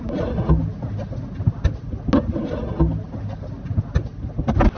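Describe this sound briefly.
Scattered light knocks and clicks of dishes and objects being handled, over a low rumble.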